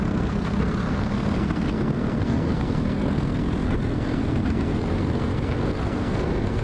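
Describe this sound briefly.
Tillotson 212 single-cylinder four-stroke kart engine running hard, heard from on board with wind rush. Its note rises and falls a little as the kart speeds up on the straights and slows for the turns.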